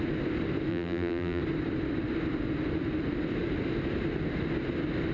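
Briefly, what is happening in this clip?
Cessna 152's four-cylinder Lycoming engine and propeller running steadily in flight, mixed with heavy wind rush on a camera mounted outside on the wing strut.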